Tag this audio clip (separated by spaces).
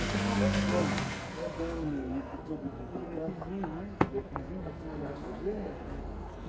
city rwanda voices market ambience people field-recording